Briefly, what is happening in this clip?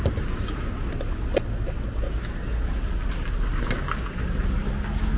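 Steady low rumble of a running vehicle, with a few sharp clicks.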